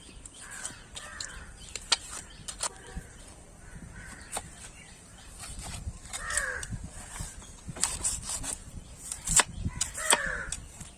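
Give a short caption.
A steel butcher's knife repeatedly clicks, taps and scrapes against bone and a wooden chopping block as meat is cut from an animal's head. Birds call several times over it, each call short and falling in pitch.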